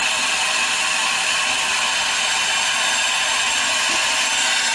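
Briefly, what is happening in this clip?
Electric motor of a portable glass drilling machine running, its water-cooled diamond drill bit grinding through a glass sheet as the lever feeds it down.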